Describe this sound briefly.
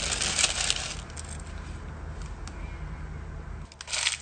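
Rolls of paper washi tape being peeled off and unrolled, a crackling tearing sound as the tape lifts from the roll.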